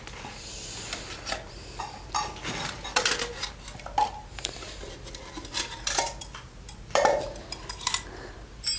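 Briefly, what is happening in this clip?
Metal camping cook-kit pots and lids clinking and clanking irregularly as they are handled, fitted together and set down, a few strikes ringing briefly.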